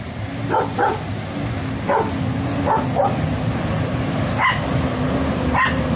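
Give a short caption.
Small rat terrier barking in short, sharp single barks, about sixteen of them at an uneven pace, some in quick pairs, as it faces off with a cat.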